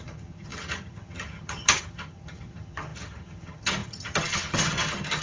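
Sharp clicks and snaps as LED backlight bars are pried loose from a flat-screen TV's back panel. There is one loud snap about one and a half seconds in, and near the end a run of clicking and rattling as the thin bars come free.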